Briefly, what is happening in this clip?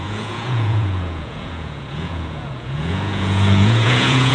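Off-road 4x4's engine revving hard: held high for stretches.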